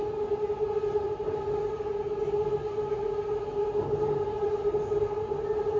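BTS Skytrain train running at a steady pace, with a constant hum holding one pitch over a low, uneven rumble.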